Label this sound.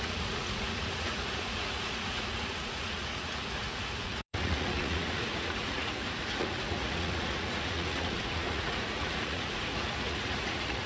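rain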